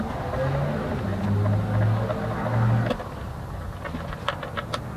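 Hand screwdriver turning small brass screws into box hardware: scattered light metal clicks and ticks, a few sharper ones near the end. A low steady hum runs through the first three seconds and stops suddenly.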